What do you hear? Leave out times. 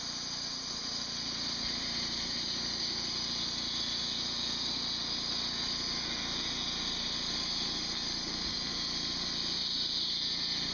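Engine of a portable manual push band sawmill running steadily as the band blade cuts through a red cedar log.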